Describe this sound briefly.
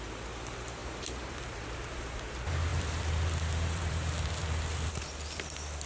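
Outdoor forest ambience.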